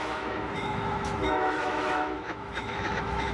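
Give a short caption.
Locomotive air horn heard from inside the cab, sounding a series of long, loud chord blasts separated by brief breaks, over the steady running noise of the moving locomotive.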